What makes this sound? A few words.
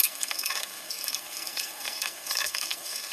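bench grinder parts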